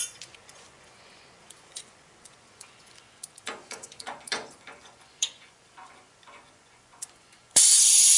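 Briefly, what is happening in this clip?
Scattered light clicks and taps of hands handling the copper tubing.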